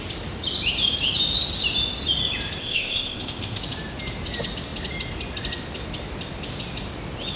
Soundscapes > Nature
20250418 12h00-15h00 - Gergueil forest chemin de boeuf
field-recording, Rural, country-side, Zoom-H2N, nature, forret, ambiance, France, spring, Cote-dor, H2N, 2025, Bourgogne-Franche-Comte, MS, 21410, windless, ambience, Mid-side, April, Forest, birds, Gergueil